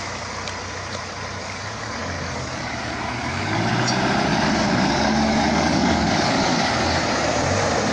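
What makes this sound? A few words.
SUV engine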